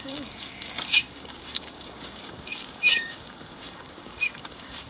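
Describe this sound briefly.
A small child's bicycle being ridden slowly on asphalt: scattered light clicks and rattles at irregular intervals, a few louder ones with a brief metallic ring.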